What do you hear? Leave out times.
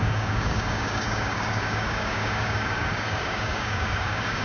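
Farm tractor engine running steadily while pulling a round baler picking up hay, a continuous mechanical rumble with a low hum that swells as the machine passes closer.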